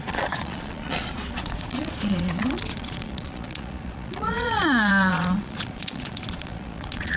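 Clear plastic bag and thin cardboard box crinkling and crackling as a bagged squishy toy is pulled out of its package, with a person's wordless vocal sounds: a short low one about two seconds in and a longer, louder one about four and a half seconds in that rises and then falls.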